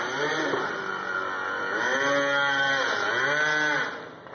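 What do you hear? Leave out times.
Small nitro engine of an RC airboat running, its propeller driving the boat through shallow floodwater.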